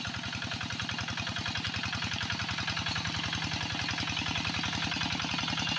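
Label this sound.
hand tractor engine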